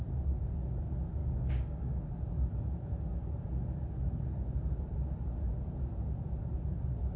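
Steady low background rumble, with a brief faint hiss about one and a half seconds in.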